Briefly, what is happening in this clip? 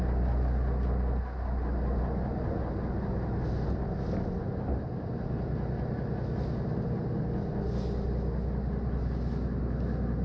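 Diesel engine of a Khlong Saen Saep canal express boat running, heard from on board as a steady deep drone.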